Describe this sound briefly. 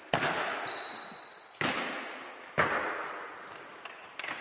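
A football being kicked and bouncing on a sports hall's wooden floor during a foot-tennis rally: about six sharp hits, each ringing out in the hall's long echo. Short high-pitched squeaks come between the hits.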